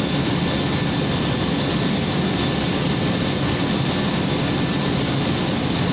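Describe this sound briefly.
Oxy-acetylene torch flame burning with a steady, even rushing sound as it heats a copper pipe joined to a brass fitting for silver brazing.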